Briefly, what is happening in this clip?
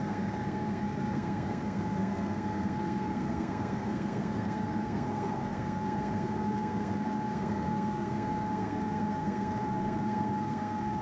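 Boeing 787-9 cabin noise heard from a window seat over the wing during climb-out: the steady drone of its Rolls-Royce Trent 1000 turbofans and the rush of air, with a steady high tone over the low rumble.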